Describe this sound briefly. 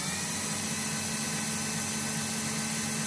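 Electric drive motor running a miniature gear pump on a homemade PVC hydraulic rig.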